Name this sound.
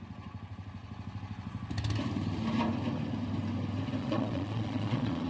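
tractor engine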